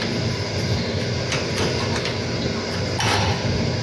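A screwdriver prying a milled 8670 steel knife blank loose from its milling fixture: a few light metal ticks, then one sharp metallic clink with a short ring about three seconds in.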